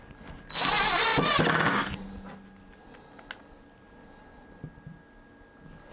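Cordless power driver running a screw down tight into the base of a crokinole board, in one burst of just over a second starting about half a second in, followed by a few faint clicks.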